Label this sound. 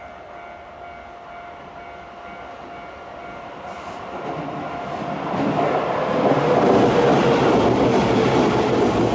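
level crossing bell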